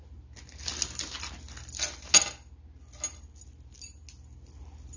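Costume jewelry jingling and clinking, metal chains and beads knocking together as pieces are handled and sorted. The busiest stretch is in the first half and ends in one sharp clack a little over two seconds in, followed by a few faint clicks.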